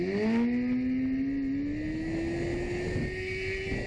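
Motorcycle engine revving up sharply just at the start, then pulling hard with a slowly, steadily rising pitch as the bike accelerates through a gear, over wind noise on the rider's microphone.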